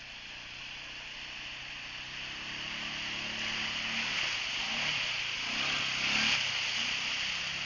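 Quad bike (ATV) engine revving up and down as it churns through a deep mud hole, with a rushing hiss of mud and water thrown by the tyres. It is loudest as it passes close by, about six seconds in.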